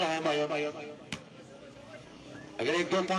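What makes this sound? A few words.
commentator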